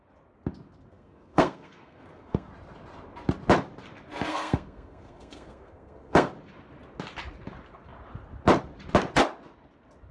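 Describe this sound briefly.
Gunshots on a shooting range: about a dozen sharp cracks at irregular intervals, some close together in twos and threes.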